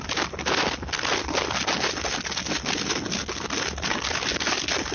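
Inside the cab of a moving EMD SD24 diesel locomotive: its turbocharged V16 diesel engine drones low and steady under constant, irregular rattling and clattering of the cab over the track, with wind buffeting the microphone.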